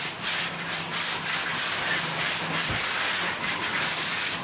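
Paintbrush spreading clear varnish on bare pine bed-frame slats: a dry swishing rub of repeated back-and-forth strokes, about three a second.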